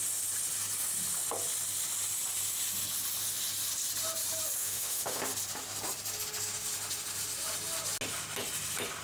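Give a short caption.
A steady frying sizzle, with sharp knocks of a knife chopping kingfish on a wooden cutting board: a few spread out.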